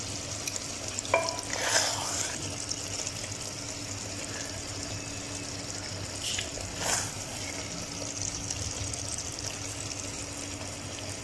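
Wooden spoon serving chicken and gourd curry from a pan onto a ceramic plate: a sharp knock on the plate about a second in, then a few soft scrapes of spoon and wet food, over a steady low hum.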